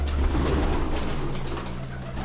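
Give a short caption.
Domestic pigeons cooing in a loft, with repeated low wavering calls.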